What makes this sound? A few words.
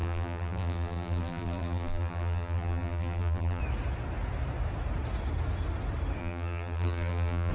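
birds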